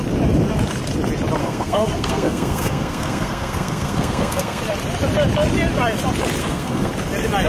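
Wind buffeting the camera microphone in a steady low rumble, with distant voices calling out a couple of times through it.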